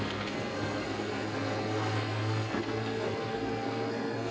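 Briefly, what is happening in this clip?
Tobu 5700-series electric train running, heard from the cab: the whine of its nose-suspended traction motors and gears.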